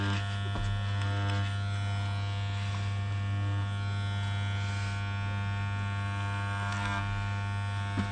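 Corded electric pet clippers buzzing steadily as they are pushed through a long-haired cat's fur.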